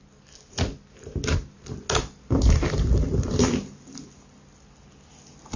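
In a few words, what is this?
slime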